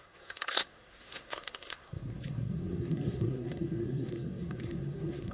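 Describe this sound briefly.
Dry rustling and crackling with scattered sharp clicks, while small songbirds chirp now and then.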